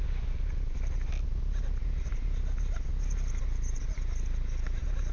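Scratchy rustling and scattered clicks of handling close to a small camera's microphone, loudest about three and a half seconds in, over a steady low rumble.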